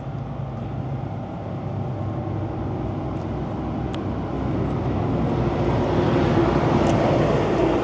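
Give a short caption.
A quick run of four or five sharp metal clanks from a trailer's rear-door locking bars and handle hardware, over a steady engine hum.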